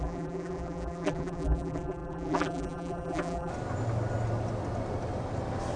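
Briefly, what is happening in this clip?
Diesel engine of a rigid tipper lorry running steadily at low road speed, heard from inside the cab.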